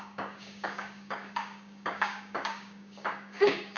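A table tennis rally: the ball clicks sharply off the table and the paddles, about a dozen quick hits a few tenths of a second apart.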